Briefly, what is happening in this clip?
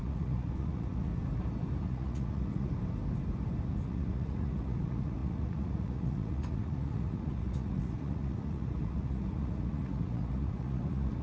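Cabin noise of a Boeing 757-200 with Pratt & Whitney PW2037 engines, a loud steady rumble of engines and airflow while it descends into San Diego.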